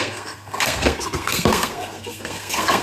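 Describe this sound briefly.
Packaging being handled: irregular rustling and crinkling with scattered clicks and knocks as the next item is unpacked from its box.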